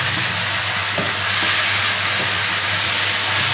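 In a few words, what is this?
frying food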